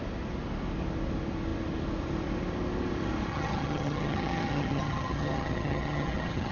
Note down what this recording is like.
Visitor Centre, in the Park, Ambient sound, Zoom H2n MS+XY +Sptial Audio